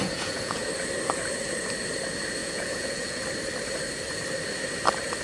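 Stuart Turner S50 model steam engine running slowly and smoothly on live steam: a steady hiss with a few faint clicks.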